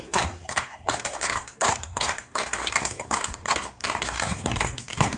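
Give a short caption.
Dense, irregular clapping of many hands mixed with voices, starting suddenly.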